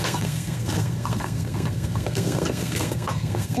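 Soft, scattered rustling and light clicks of a clear plastic bag and small toys being handled and packed, over a faint steady low hum.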